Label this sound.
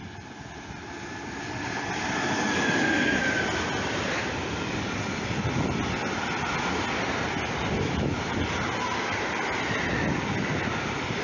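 freight train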